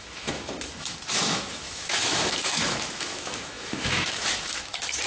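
Large cardboard shipping box being opened: packing tape slit and ripped and the cardboard flaps pulled apart, several rasping tears with sharp cracks, the longest about one and a half seconds in.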